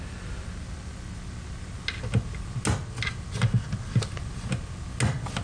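Clicks and knocks of a 1970s DeArmond 1802 Weeper wah pedal's metal housing being handled and pressed as a rubber bumper is fitted by its switch. They begin about one and a half seconds in, with two sharp clicks standing out about two and a half and four and a half seconds in.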